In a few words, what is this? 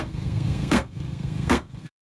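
hammer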